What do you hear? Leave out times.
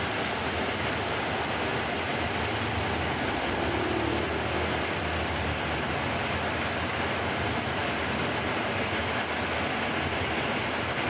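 Heavy tropical rain pouring steadily onto a paved street and roofs, an even hiss of downpour. Underneath it there is an uneven low rumble of wind buffeting the microphone.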